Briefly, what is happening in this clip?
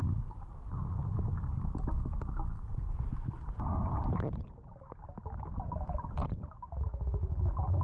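Underwater sound as heard through a GoPro housing.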